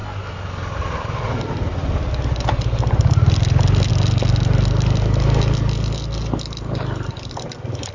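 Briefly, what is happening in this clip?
Motorcycle engine running while being ridden along a road.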